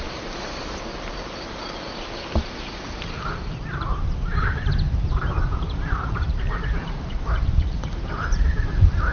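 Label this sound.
duck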